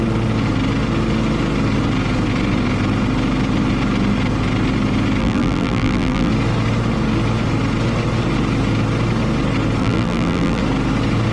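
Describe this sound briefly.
Cub Cadet Enduro XT1 ST54 riding lawn mower running steadily while mowing tall, thick grass and weeds, its engine note wavering slightly with the load.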